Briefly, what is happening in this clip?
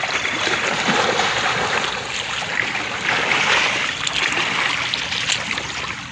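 Floodwater splashing and sloshing around a wading Asian elephant, with wind on the microphone.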